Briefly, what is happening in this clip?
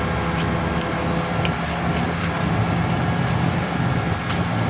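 Mobile crane's engine running steadily as it hoists a heavy cut trunk section.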